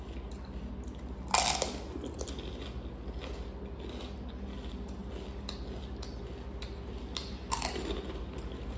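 Close-miked eating of pani puri: two loud crunches as whole crisp puris filled with pani are bitten, about a second in and again about seven seconds in, with softer chewing between.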